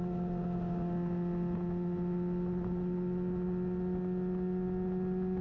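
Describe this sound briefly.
Yamaha FZ6's inline-four engine through a loud Dominator aftermarket exhaust, accelerating hard. The pitch climbs and drops at about five upshifts.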